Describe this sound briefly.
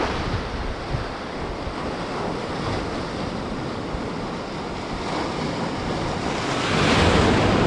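Sea surf washing on the shore, with wind buffeting the microphone.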